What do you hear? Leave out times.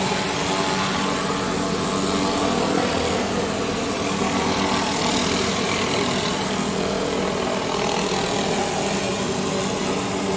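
Helicopter hovering over a power-line easement with a suspended tree-trimming saw.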